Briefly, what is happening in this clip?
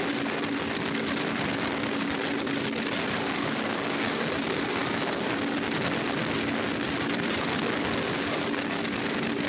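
Touring motorcycle engine running at a steady cruise, heard from the rider's seat, with wind rushing over the microphone.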